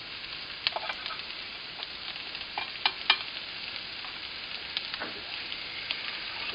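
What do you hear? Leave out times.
Rice and vegetables sizzling faintly in oil in a wok, with scattered clicks and scrapes of a metal spatula and pan against the wok.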